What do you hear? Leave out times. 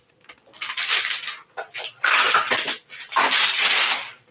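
Packaging crinkling and rustling as a trading-card hanger box is opened and its plastic-wrapped card pack handled. It comes in three or four short bursts.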